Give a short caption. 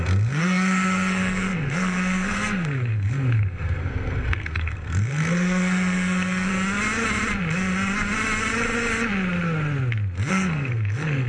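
1/5-scale KM Baja RC buggy's small two-stroke petrol engine, heard up close from on board, revving up and down over and over as the throttle is opened and released.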